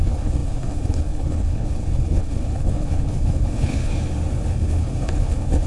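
A steady low rumble with no speech, with a few faint clicks.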